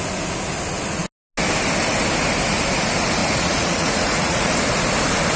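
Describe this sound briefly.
Waterfall and rapids of a river swollen with muddy rainwater: a steady rushing of water.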